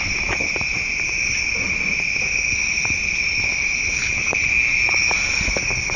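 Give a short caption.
Steady, high-pitched chirring of crickets.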